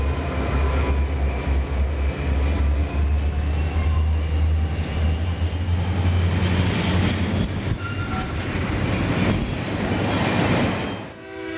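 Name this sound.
diesel locomotive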